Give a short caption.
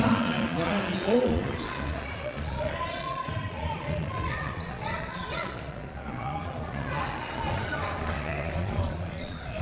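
Basketball game sounds echoing in a large gym: a ball bouncing on the hardwood court, with indistinct shouting and chatter from players, coaches and spectators.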